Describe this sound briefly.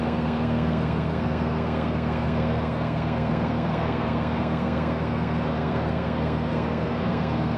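Loud, steady drone of an aircraft's engine and airflow heard inside the cabin, holding a constant pitch and level with a low hum beneath the rushing noise.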